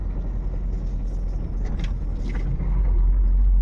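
Truck cab interior while driving slowly: the diesel engine and road noise make a steady low rumble that grows louder near the end, with a few light knocks and rattles about two seconds in.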